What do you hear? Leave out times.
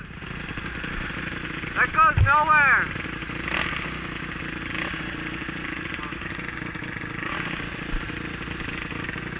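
Off-road dirt bike engine running steadily under the rider as it travels a rough dirt trail, with wind on the helmet microphone.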